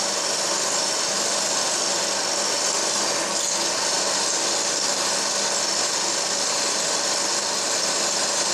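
Steady mechanical whirring hum over a hiss, with a short rising swell about three and a half seconds in.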